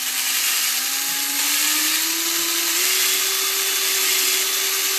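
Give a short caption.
Electric drill running.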